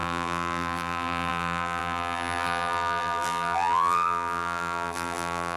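Fire engine siren sounding a long, steady tone that slowly sags in pitch as the truck approaches and passes. About three and a half seconds in, a second siren tone rises sharply over it. The truck's engine rumbles underneath.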